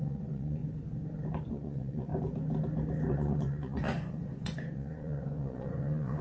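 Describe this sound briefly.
Soft sucking and faint mouth clicks of a drink being sipped through a straw.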